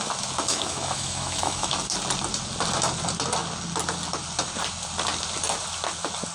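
Green mussels in their shells being stirred with a metal ladle in a large metal wok: shells clattering against each other and the pan over a steady sizzle, with many sharp clicks throughout.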